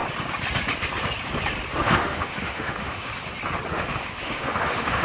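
LHB passenger coaches of an express train rolling past close by on the next track: a steady rumble of wheels on rails, with clicking as the wheels cross rail joints.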